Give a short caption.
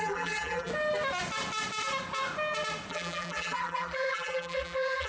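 Multi-tone telolet horn of an Adiputro Jetbus 3+ tour bus playing a quick tune of stepping notes, several horn tones sounding at once.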